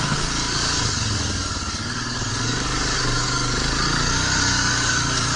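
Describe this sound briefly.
ATV engine running steadily while riding a rough dirt trail, with a few sharp knocks and rattles from the machine going over bumps.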